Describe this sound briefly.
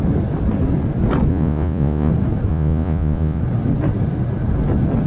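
Wind rushing over a motorcycle-mounted microphone while riding at road speed, with the motorcycle's engine and road noise underneath as a steady low rumble.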